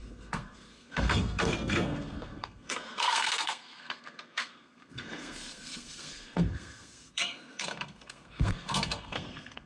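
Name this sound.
power tool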